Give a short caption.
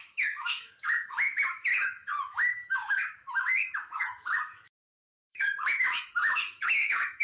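A cucak emas Papua songbird singing a fast, continuous run of squeaky, chattering notes.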